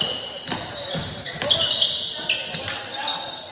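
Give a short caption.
A basketball being dribbled on a hardwood gym floor during play, with players and spectators calling out and the sound echoing around the gym.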